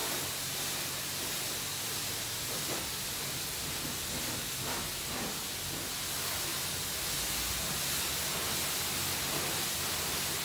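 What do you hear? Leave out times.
High-pressure wand of a D&S self-serve car wash spraying onto a car's body: a steady, loud hiss with a faint low hum beneath it.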